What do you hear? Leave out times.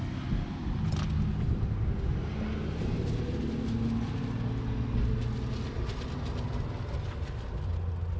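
An engine running steadily at low revs with a low hum.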